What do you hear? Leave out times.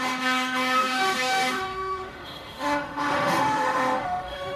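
Many vehicle horns from a convoy of tractors and trucks sounding in long, overlapping blasts over a low engine rumble.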